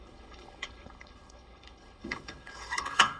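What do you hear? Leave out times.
A steel ladle stirring thick dal in a stainless steel pan: scattered soft clinks and scrapes of metal on metal.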